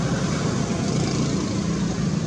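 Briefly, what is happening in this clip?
Steady, loud rumbling background noise with no distinct events.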